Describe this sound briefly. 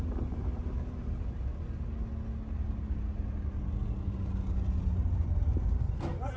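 BMW M4 Competition's twin-turbo straight-six heard from inside the cabin while driving, with a steady low rumble.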